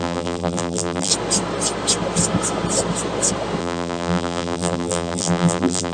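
Paintbrush stroking across wet watercolor paper: a soft, scratchy swish repeated about four times a second, pausing for about a second past the middle, then starting again.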